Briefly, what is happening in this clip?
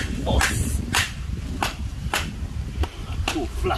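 Knife chopping on a cutting board.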